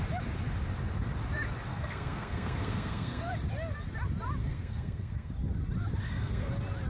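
Steady rush of ocean surf and wind, with several short, faint whining squeaks from a small dog, one drawn out near the end.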